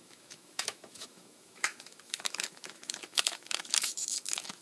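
Foil wrapper of a Cardfight!! Vanguard booster pack crinkling as it is handled and torn open: a few scattered crackles at first, then dense crinkling from about two seconds in.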